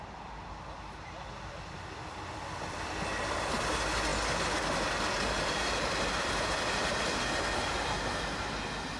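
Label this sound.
train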